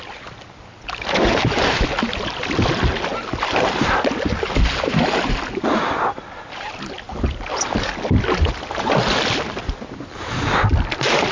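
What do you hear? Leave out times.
A hooked muskie thrashing at the surface beside an aluminium boat.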